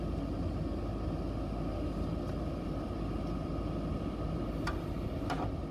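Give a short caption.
JCB 3DX backhoe loader's diesel engine running steadily at idle, a low even rumble.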